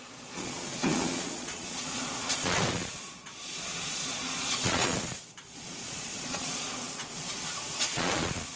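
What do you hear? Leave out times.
Fiber laser tube cutting machine at work.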